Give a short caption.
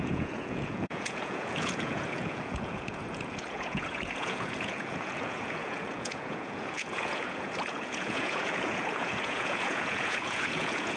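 Sneakers sloshing and splashing through shallow seawater over rock, with a continuous wash of water that swells and falls throughout.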